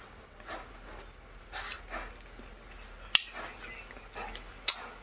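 Close-miked mouth sounds of a person eating: soft chewing and smacking at irregular moments, with two sharp clicks in the second half.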